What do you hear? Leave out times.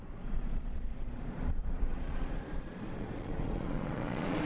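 Diesel-electric freight locomotives running under load, their engines humming low and steady over the rumble of a long freight train on the track, with wind buffeting the microphone.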